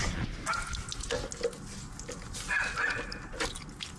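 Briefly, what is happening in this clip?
Hose fittings clicking and rattling as a hose is taken off a pressure washer's pump and the hoses are gathered up, with a few short high squeaks; the engine is off.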